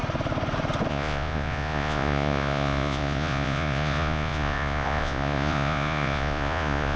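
Motorcycle engine running steadily under way, with wind and road noise.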